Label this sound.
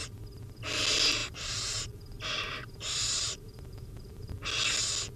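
barn owl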